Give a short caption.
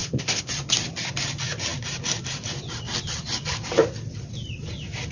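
Kitchen knife sawing through a ridged black strip of old laundry washboard.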